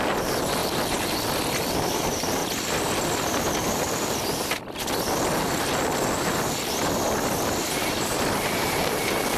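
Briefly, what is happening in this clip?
On-board sound of an RC truck driving over grass and dirt.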